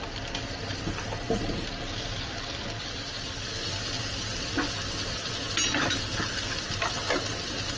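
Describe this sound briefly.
Food sizzling in a hot frying pan.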